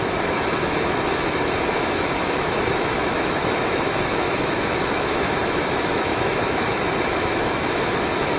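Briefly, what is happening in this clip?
Steady rushing noise of a solid-fuel model rocket engine's exhaust, even throughout with no beat or pause.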